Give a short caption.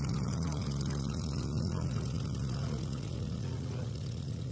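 Desoutter I monoplane's 115 hp engine, a Cirrus Hermes four-cylinder inline, running steadily as the aircraft taxis on grass.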